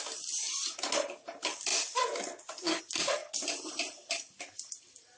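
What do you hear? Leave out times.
Aluminium pressure cooker lid being turned and lifted off the pot, with its rubber gasket and whistle removed: a run of irregular metal clinks, knocks and scrapes.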